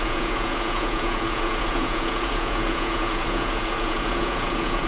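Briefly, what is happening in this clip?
Metal lathe running steadily with a brass workpiece spinning in the three-jaw chuck during a light finishing cut: a constant motor-and-gear whine with a low hum.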